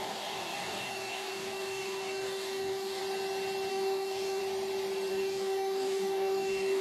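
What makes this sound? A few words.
laser machine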